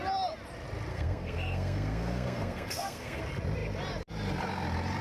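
Off-road buggy engine revving hard and unevenly under load as its large mud tyres dig into a muddy climb, with people shouting over it. The sound drops out for an instant a little after three and a half seconds in.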